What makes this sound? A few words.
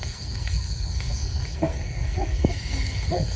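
monkey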